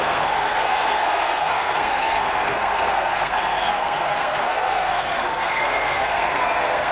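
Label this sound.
crowd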